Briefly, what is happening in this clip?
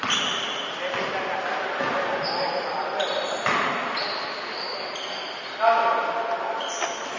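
Basketball game play in a reverberant gym: a ball bouncing on the court, short high sneaker squeaks, and players calling out indistinctly.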